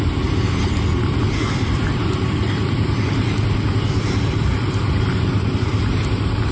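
Steady low rumble of idling vehicle engines, with a brief thump near the end.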